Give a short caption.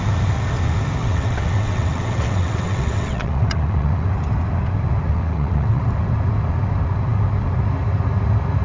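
A steady, machine-like low rumble with hiss runs throughout.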